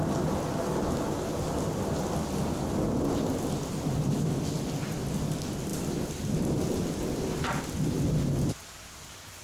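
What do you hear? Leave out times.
Close thunder rumbling over falling rain.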